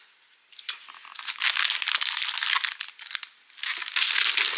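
Packaging crinkling and rustling as it is handled, in two spells: one starting about one and a half seconds in, and another near the end.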